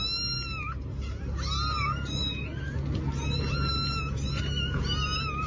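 Kittens meowing repeatedly in high, thin calls, the first drawn out for about a second and the rest shorter, over a low steady hum.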